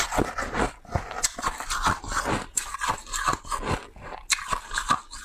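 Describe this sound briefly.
Close-miked crunching and chewing of moist granular 'buckwheat' ice eaten by the spoonful: a dense, irregular crackle of ice grains breaking between the teeth, with the spoon scooping and scraping in the bowl between bites.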